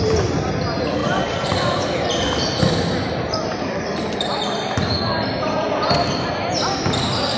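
Basketball game on a hardwood court: the ball bouncing as it is dribbled, and sneakers squeaking briefly and often as players move, over a mix of voices.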